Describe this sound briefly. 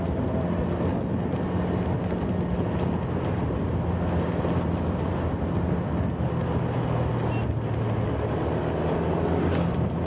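Motorcycle engine running steadily at road speed, heard from the rider's seat with wind and road noise on the microphone; the engine pitch shifts a little now and then.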